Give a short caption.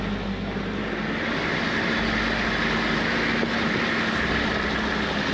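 Off-road vehicle driving along a track.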